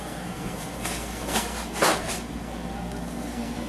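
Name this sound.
knocks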